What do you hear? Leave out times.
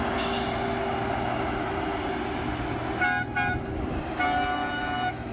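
Railroad maintenance-of-way machine running steadily as it passes, its engine a constant low hum.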